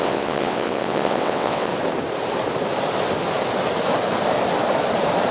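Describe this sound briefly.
Steady rushing of wind on the microphone mixed with the wash of open water, with no engine tone.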